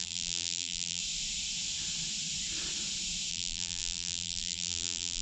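Steady high-pitched drone of insects in summer woods, an even hiss that does not change.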